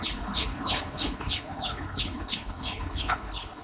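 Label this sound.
animal chirp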